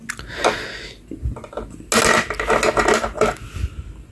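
Small metal gears of an airsoft electric gun's gearbox clicking and clattering against the metal shell as they are worked loose and one is lifted out, with a dense run of clicks about two seconds in.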